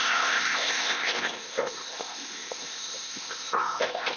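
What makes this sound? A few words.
pouring water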